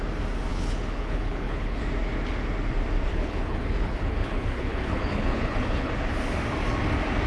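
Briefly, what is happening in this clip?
City street traffic.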